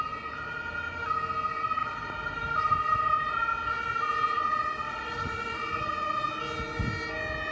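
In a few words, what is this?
siren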